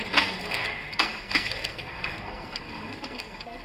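The plastic paper cassette of a Canon LBP226dw laser printer being handled and loaded with paper, giving several sharp plastic clicks and knocks in the first two seconds, then lighter rattling.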